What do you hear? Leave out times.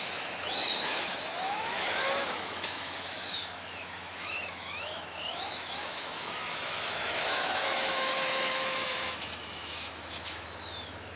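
Brushless-converted Robitronic Mantis RC truggy, its Neu 1515 electric motor and drivetrain whining, the pitch sweeping up and down as it accelerates and slows on tarmac, with tyre noise.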